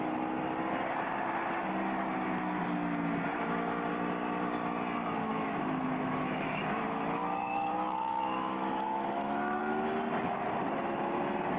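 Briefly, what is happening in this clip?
BMW S1000R inline-four engine at speed on a racetrack. Its pitch climbs under acceleration and drops off again several times, over steady wind rush on the onboard microphone.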